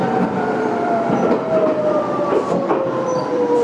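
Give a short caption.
Meitetsu electric train running, with the regular clickety-clack of wheels over rail joints.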